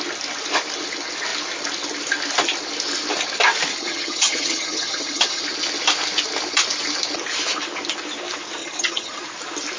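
Water running or sloshing steadily, with scattered sharp clinks and knocks; the loudest knock comes about three and a half seconds in.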